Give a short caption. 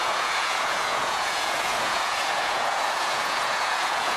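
Škoda ChS200 high-speed electric locomotive hauling a passenger train, approaching and passing at speed. The rumble of the train grows steadily louder.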